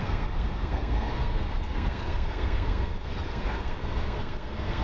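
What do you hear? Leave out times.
Wind buffeting the microphone: a loud, constant low rumble with a rushing hiss over it.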